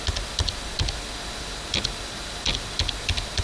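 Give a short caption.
Computer keyboard typing: scattered keystrokes, singly and in short runs with pauses between, as a password is typed into two fields in turn.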